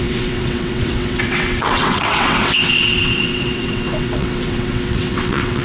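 Tennis ball being struck and bouncing on the court: a few sharp knocks about one and a half to two and a half seconds in, followed by a short high-pitched squeak, over a steady low hum.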